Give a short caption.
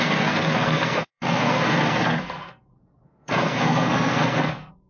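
Biscoff biscuits clattering as they are tipped into a food processor bowl.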